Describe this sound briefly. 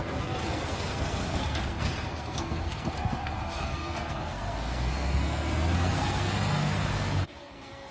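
Diesel engine of an Autocar ACX garbage truck with a McNeilus ZR side-loader body running as the truck drives off up the street, with short air-brake hisses.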